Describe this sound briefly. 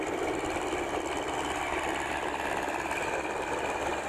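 Massey Ferguson tractor engine running steadily as the tracked tractor works through a flooded rice paddy.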